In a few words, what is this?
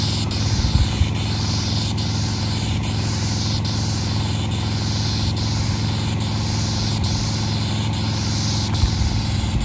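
sealcoat sprayer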